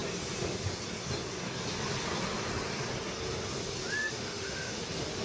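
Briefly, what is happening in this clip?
Lisbon tram running downhill, heard from inside the car: the wheels rumble and clack on the rails.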